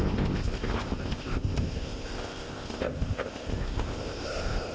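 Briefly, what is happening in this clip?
Mountain bike ridden over a rocky trail: a continuous rushing noise of tyres and moving air.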